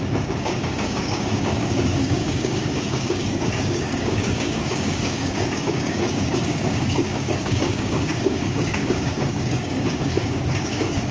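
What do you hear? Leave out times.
Passenger train running steadily at speed, heard from on board: continuous noise of the wheels and carriage on the rails.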